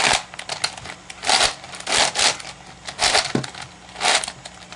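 Layers of a 7x7 puzzle cube being turned by hand through an edge-pairing algorithm: about six short scraping rattles of plastic, one every second or so.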